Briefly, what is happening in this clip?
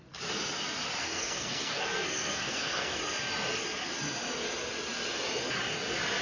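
Cordless drill spinning a scrub brush pad against a car's fabric roof headliner.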